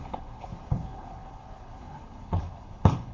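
A basketball bouncing on a hard patio: about four separate thuds, the loudest about a third of half a second in and again near the end.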